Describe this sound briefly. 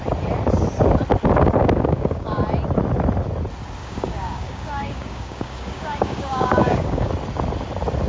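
Wind buffeting the microphone from a moving car on a mountain road, surging and easing in gusts over the low rumble of the car.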